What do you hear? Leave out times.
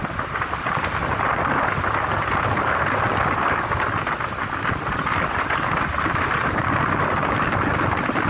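Steady rush of wind on the microphone of a moving vehicle, mixed with road and engine noise, with small swells in level.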